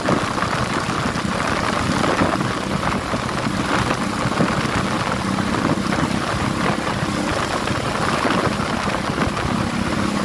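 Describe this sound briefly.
Motorcycle riding at speed: a steady rush of wind over the microphone, with the engine's hum faintly underneath.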